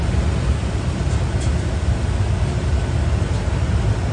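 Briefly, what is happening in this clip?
Automatic gantry car wash machine running with a steady, even rushing noise as it passes over the car.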